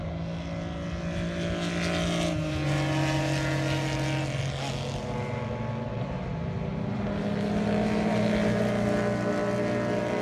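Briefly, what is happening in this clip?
Several classic racing motorcycle engines run at high revs on the circuit, their sounds overlapping. The pitch steps up and down with gear changes and slides down as bikes pass.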